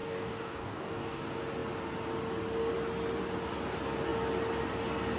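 Heavy farm machinery running steadily with one constant tone over a rushing noise, as a tipping grain trailer's body rises and wheat pours out onto the heap.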